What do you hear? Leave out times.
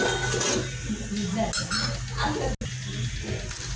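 Steel slotted spoon clinking and scraping against a steel pot as cooked rice is stirred and turned.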